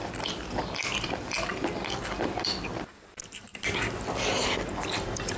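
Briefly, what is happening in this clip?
Close-miked eating of biryani with chicken curry: chewing and rice squeezed together by hand, heard as a run of sharp wet clicks.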